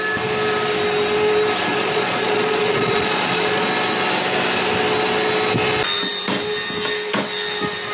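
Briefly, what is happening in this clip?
Wooden legs and rails of a frame being handled and fitted together on a workbench: wood rubbing and scraping on wood, with a few sharp wooden knocks.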